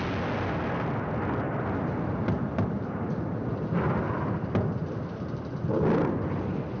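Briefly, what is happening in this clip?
Bombs exploding in an aerial bombardment.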